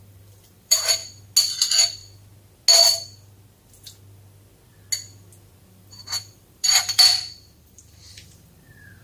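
Metal spoon clinking against a small glass jar and the wok as thick sambal is spooned into the jar. Short, sharp clinks with a brief ring come in small clusters, the loudest pair about seven seconds in.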